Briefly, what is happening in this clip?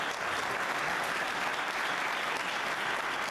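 Audience applauding steadily, a dense even clatter of many hands that starts at once and holds without letting up.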